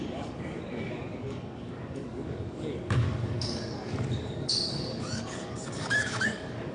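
Indistinct chatter echoing through a gymnasium, with two sharp bounces of a basketball on the hardwood floor about a second and a half apart, and brief sneaker squeaks near the end.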